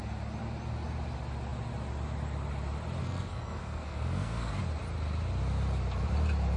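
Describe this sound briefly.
Car engines running at low revs, a deep rumble with the pitch shifting now and then as revs change.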